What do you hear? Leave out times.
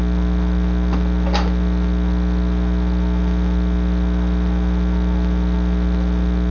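Steady loud low electrical hum with a stack of overtones, typical of mains hum on the recording, with about five sharp wooden knocks from pine practice boards being struck and handled.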